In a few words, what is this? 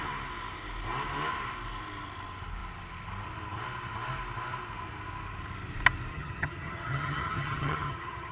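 snowmobile engine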